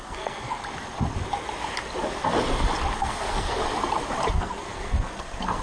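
Water lapping against the boat's hull, with several dull low thumps.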